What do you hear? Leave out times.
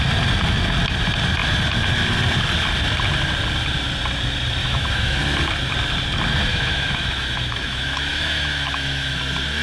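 Motorcycle engine running on the move, its revs rising and falling as the bike rides a winding road, with wind rushing past.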